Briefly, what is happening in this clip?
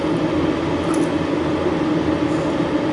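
Steady droning background noise, even throughout, like a running machine or ventilation. A few faint clicks of eating sound over it.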